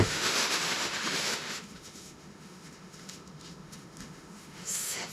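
Plastic bag rustling and crinkling for about two seconds as things are dug out of it, then a short rustle near the end.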